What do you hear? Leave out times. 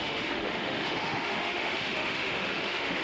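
Passenger train running at speed, heard from an open coach window: a steady rush of wheels on rail and wind, with no letup.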